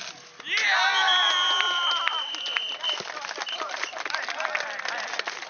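Crowd of spectators cheering with a burst of high-pitched voices and shrieks about half a second in, one held for about two seconds, then clapping and applauding.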